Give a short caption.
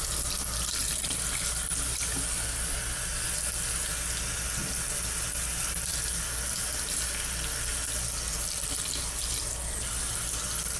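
Bathroom sink faucet running steadily while a doll's wet hair is rinsed under it by hand, with small splashes.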